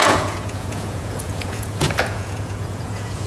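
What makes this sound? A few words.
telephone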